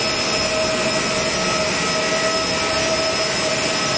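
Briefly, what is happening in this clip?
Corn grits flour grinding machine with its cyclone and dust collector blower running: a steady mechanical whine with a high hum.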